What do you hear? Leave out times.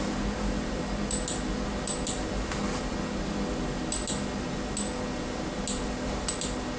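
Computer mouse button clicks: a dozen or so sharp clicks at irregular intervals, several in quick pairs, over a faint steady hum.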